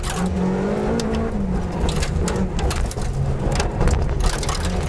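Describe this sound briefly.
Volvo 242 Group H rally car's engine at full stage pace, heard inside the stripped cabin, with revs climbing and dropping again and again through gear changes and corners. Gravel stones clatter and ping against the underbody throughout.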